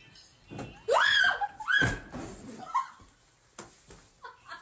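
A woman's rising shriek as she falls off a bed, then a heavy thud on the floor about one and a half seconds in with a second cry, followed by scattered voices.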